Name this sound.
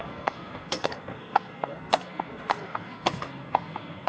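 horse hooves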